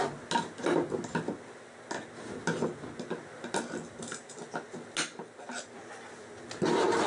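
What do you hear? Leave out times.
Scattered clicks and taps of a steel punch and small metal parts against the plastic receiver halves of a Crosman 760 air rifle and the table top, as the trigger and safety parts are worked loose.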